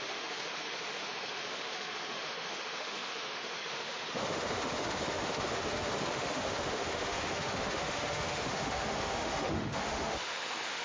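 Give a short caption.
Suppressed belt-fed light machine gun firing long strings of fully automatic fire.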